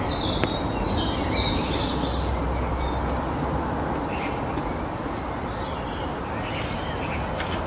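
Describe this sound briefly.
Several small birds chirping and singing over a steady background hiss.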